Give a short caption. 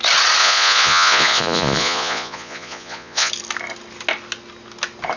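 Cordless power screwdriver running in short spells to back out the small screws of a camcorder's case.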